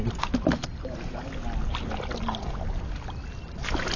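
Splashing and sloshing in shallow muddy water as a person wades and works in the mud, with one sharp slap just under a second in and a longer burst of splashing near the end.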